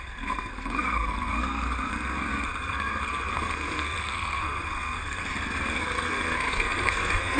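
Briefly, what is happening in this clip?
Dirt bike engine running under way on a rough trail, its revs rising and falling with the throttle.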